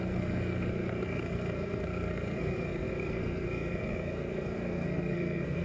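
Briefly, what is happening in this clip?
Suzuki M800 V-twin motorcycle engine running steadily under way, with wind noise over the mounted camera.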